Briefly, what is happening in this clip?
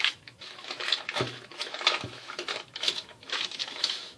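Paper and card wrapping of a block of puff-pastry margarine being opened and unfolded by hand: irregular rustling and crinkling, with a few soft knocks of the block against the counter.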